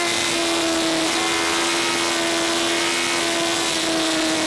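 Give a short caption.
In-car sound of a Fury racing car's engine running hard on track.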